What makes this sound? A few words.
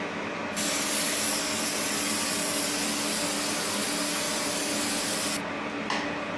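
aerosol spray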